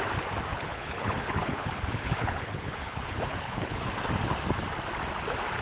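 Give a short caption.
Wind buffeting the microphone in uneven gusts, over the hiss of small waves lapping at the shoreline.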